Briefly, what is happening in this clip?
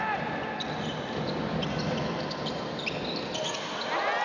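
Live indoor basketball play on a hardwood court: the ball bouncing as it is dribbled and players' sneakers squeaking in short bursts, with voices echoing in the hall.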